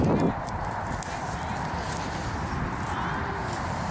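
A hand digger working the soil of a dug hole, with a few light knocks and scrapes over steady outdoor noise. A loud low rumble on the microphone fills the first half second.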